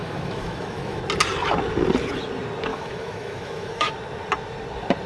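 A long metal stirring rod working through a large pot of thick chicken korma masala: wet squelching, with several sharp knocks of the metal against the pot.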